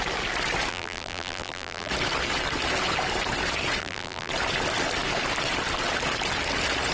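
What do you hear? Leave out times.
Fountain water falling and splashing steadily into its basin.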